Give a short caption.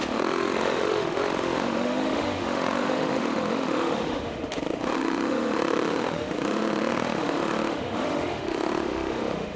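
Dirt bike engine heard from the rider's helmet, revving up and down as it is ridden along a rough trail.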